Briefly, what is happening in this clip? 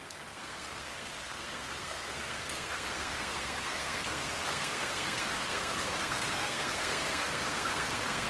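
Steady rain.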